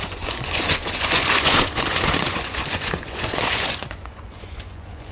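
Packing material crinkling and rustling as a shipping box is unpacked by hand, dying down about three and a half seconds in.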